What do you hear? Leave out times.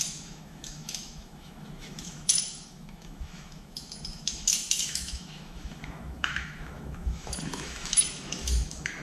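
Thin metal pick scraping and ticking against the metal plate and plastic of a chainsaw cover while cleaning it out: scattered small clicks and scrapes at an irregular pace.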